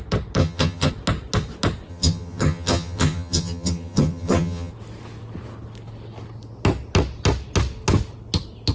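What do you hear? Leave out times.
Hammer driving nails.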